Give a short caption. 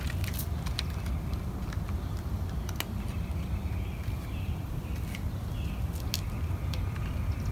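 Cat eating from a plastic dish: scattered sharp crunches and clicks of chewing over a steady low rumble.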